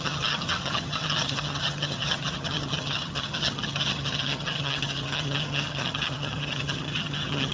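Mule's hooves crunching on gravel at a walk: irregular small crunches several times a second over a steady low hum.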